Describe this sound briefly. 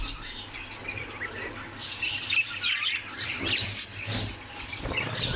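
A large flock of budgerigars chattering, warbling and squawking without a break: the massed calls of a breeding-room flock in breeding condition. A steady low hum runs underneath.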